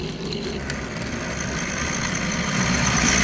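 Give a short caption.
Small electric gear motor of a 3D-printed O-scale model locomotive running, with a steady whir of motor and gears and its metal wheels rolling on the track.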